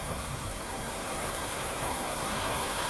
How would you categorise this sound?
Sound effects > Other mechanisms, engines, machines